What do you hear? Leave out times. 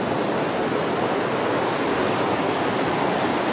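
Whitewater river rushing loudly over rapids, a steady roar of water.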